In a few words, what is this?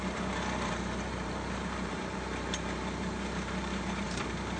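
wood splitter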